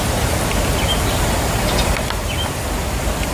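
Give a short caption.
Running water trickling steadily, with scattered clicks and knocks.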